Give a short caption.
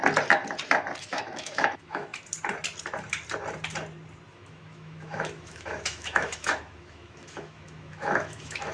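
Stone roller pushed and rocked over a flat sil-batta grinding stone, crushing raw mango, mint, onion and chilli into a coarse chutney.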